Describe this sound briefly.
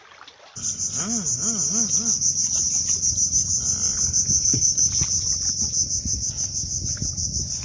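Scattered scrapes and taps as grilled seashells are poked and pried open on rock with a small tool.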